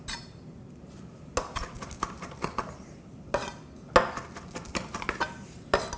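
Kitchen utensils and dishes clinking and knocking in scattered, irregular taps, a few with a short metallic ring.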